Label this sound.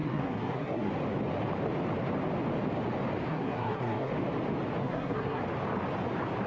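rushing noise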